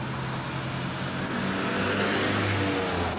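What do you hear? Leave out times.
Road traffic passing: car engines and tyre noise rising and fading a few times over a steady hum.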